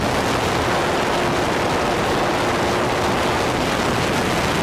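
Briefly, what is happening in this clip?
Loud, steady wind rush over the onboard camera of a Durafly T28 RC model plane in flight.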